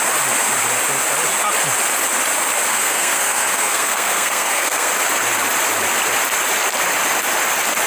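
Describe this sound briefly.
Steady rush of a flowing stream.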